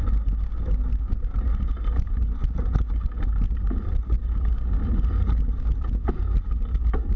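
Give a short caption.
Mountain bike ridden over a rough dirt singletrack, heard from a camera riding along with it: a constant low wind rumble on the microphone, with frequent rattles and knocks from the bike and tyres over the bumps.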